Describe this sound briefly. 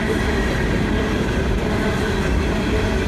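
Freight train of coal hopper cars rolling past: a steady rumble of steel wheels on the rails.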